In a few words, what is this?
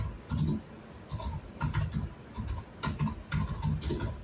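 clicking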